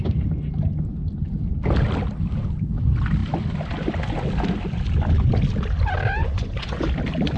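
A hooked speckled trout splashing at the surface as it is played in on the line, with water spattering from about two seconds in, over a low steady rumble.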